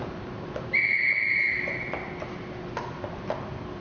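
Start signal for a show-jumping round: a single steady high tone sounds about a second in, holds for about a second and fades away, telling the rider to begin the course.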